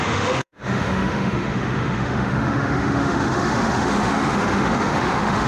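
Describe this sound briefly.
Road noise of a car moving along a highway, heard from inside.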